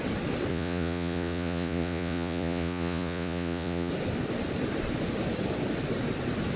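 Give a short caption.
Water pouring over a weir and churning through foaming rapids below it: a steady, unbroken rush of white water.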